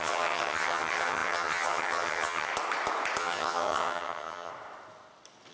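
Spectators clapping, with voices mixed in, dying away about four seconds in.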